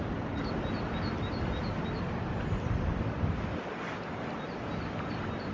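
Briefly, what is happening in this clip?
Steady low rumble of wind on the microphone, with a small songbird singing three short bouts of quick, high two-note chirps.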